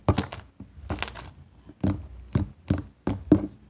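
Homemade slime with water worked into it squelching and popping as hands knead, squeeze and pull it apart: an irregular run of wet, sticky smacks, about three a second.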